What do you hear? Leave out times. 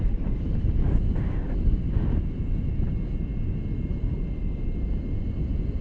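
Wind rushing over an action camera's microphone in tandem paraglider flight, a steady low rumble with no break.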